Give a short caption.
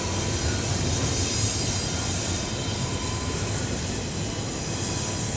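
Double-stack intermodal well cars of a freight train rolling past, a steady rumble of steel wheels on the rail with a high hiss over it.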